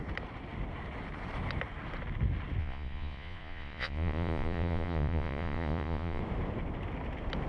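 Wind buffeting the microphone over the rumble of an electric mountain bike's tyres on a dry, stony dirt trail, with a few sharp clicks and knocks as the bike rattles over stones. The rumble grows louder about four seconds in.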